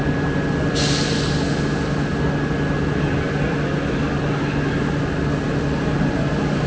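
Heavy machinery running steadily: a low hum with a thin high whine over it. About half a second in, a hiss comes in suddenly and carries on.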